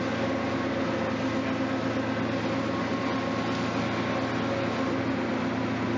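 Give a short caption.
Diesel engine of a Hitachi 470 long-reach demolition excavator running steadily, a constant drone with an even hum.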